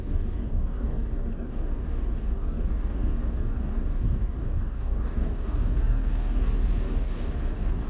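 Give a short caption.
Motor vehicle engines running nearby, a steady low rumble.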